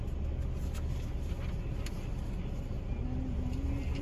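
A motor vehicle idling: a steady low rumble.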